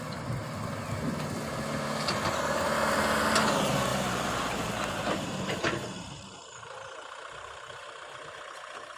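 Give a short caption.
Kubota M6040 tractor's four-cylinder diesel engine running under load while pulling a disc plow through dry soil.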